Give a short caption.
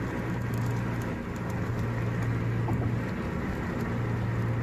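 Inside a moving Honda car on a wet freeway: steady engine hum and road noise, with rain.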